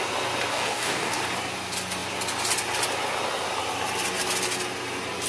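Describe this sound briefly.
Kenmore upright vacuum cleaner running on carpet, its motor giving a steady hum, with frequent sharp crackles and clicks as grit and debris are sucked up: the crunch of a natural vac on real dirt.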